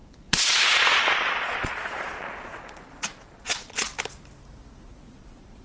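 A single suppressed .17 HMR rifle shot: a sharp crack followed by a long echo fading through the trees over about two seconds. A few sharp clicks follow in quick succession about three seconds later.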